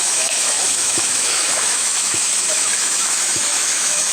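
Steady hissing background noise with a few faint low knocks and one sharp click about half a second in.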